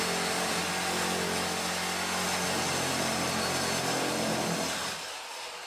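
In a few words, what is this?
reciprocating saw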